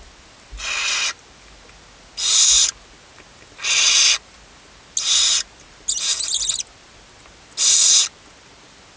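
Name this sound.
barn owl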